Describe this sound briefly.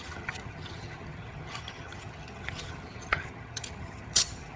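Paper pages of a printed instruction booklet being turned and handled, rustling.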